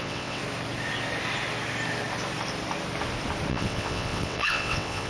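A pug giving a single short, sharp bark about four and a half seconds in, over a steady background hiss.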